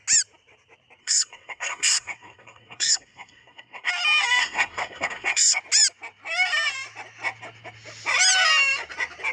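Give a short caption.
Female northern cardinal held in a hand, calling in distress.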